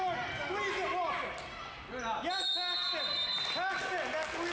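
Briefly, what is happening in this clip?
A basketball bouncing and dribbling on a gym floor, with sharp knocks echoing in a large hall.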